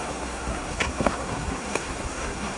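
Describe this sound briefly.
Close-miked mouth sounds of a man biting into and chewing a garlic-butter prawn: small wet clicks and crunches.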